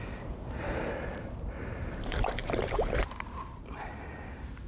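Water splashing and wet rustling as a just-landed carp is handled and thrashes, with a burst of splashing about two and a half seconds in.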